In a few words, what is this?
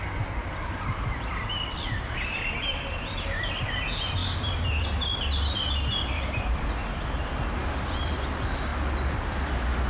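birds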